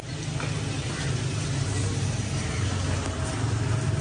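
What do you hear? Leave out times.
Car engine running at idle, a steady low rumble.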